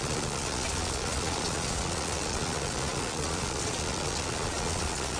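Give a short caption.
Heavy rain falling steadily.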